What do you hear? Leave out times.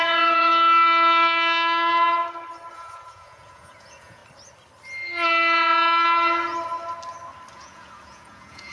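WAP-7 electric locomotive's horn sounding three blasts.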